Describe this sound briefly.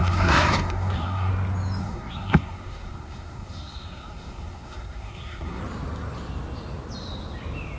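Small birds chirping throughout, over a low rumble that comes and goes.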